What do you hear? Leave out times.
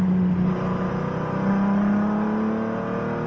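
Race car engine heard from inside the cockpit during a hard lap.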